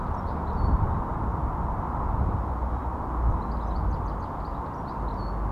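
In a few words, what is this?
bird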